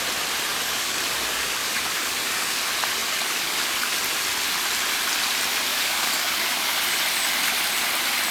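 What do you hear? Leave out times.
Water of a small woodland stream and waterfall rushing steadily.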